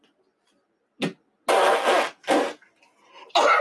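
A man coughing hard and repeatedly after a big hit of cannabis smoke from a glass steamroller pipe. The first second is almost silent while he inhales, then come spaced coughs, and a loud run of coughing near the end.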